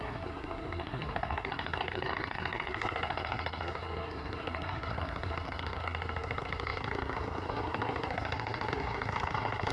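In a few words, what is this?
helicopter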